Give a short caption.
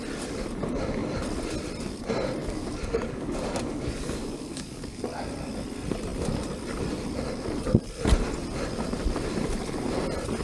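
Mountain bike rolling fast down a dirt singletrack.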